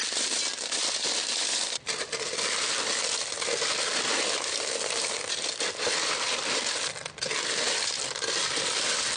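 Tiny sea snails tipped into hot, steaming curry sauce and stirred with a ladle: a dense crackling sizzle with shells clattering against each other and the pot, broken by two brief dips.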